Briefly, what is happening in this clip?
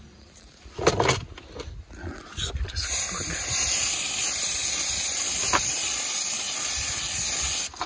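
Knocks and clunks as a new rear brake disc is lifted out of its box and handled, with three sharp knocks loudest.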